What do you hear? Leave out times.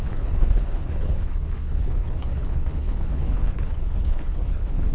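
Small camper van driving on a wet highway in the rain, heard from inside the cab: a steady deep rumble of engine and tyres on the wet road under the hiss of rain and spray.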